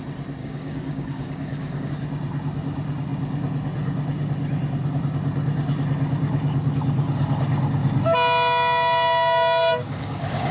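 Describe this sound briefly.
ALCo WDM-3A diesel locomotive (a rebuilt WDM2) chugging as it approaches.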